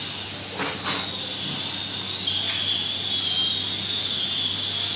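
Sliding-table panel saw running with its blade spinning free, a steady high-pitched whine, and a couple of short scrapes from wood being handled about a second in.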